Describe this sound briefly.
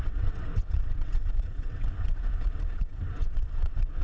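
Wind noise on the microphone of a mountain bike's action camera as the bike rolls fast down a dirt trail, with a steady low rumble and many small rattles and knocks from the bike over the ground.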